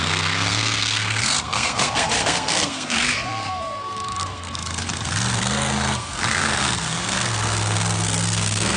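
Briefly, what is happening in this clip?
Mega truck's big engine revving hard, its pitch climbing, holding at high revs and dropping again several times as it drives across dirt.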